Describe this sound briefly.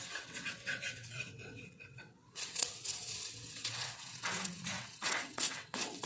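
Metal spatula scraping and tapping on a flat metal griddle (tawa) while lifting and rolling a patishapta crepe: irregular scrapes and clicks.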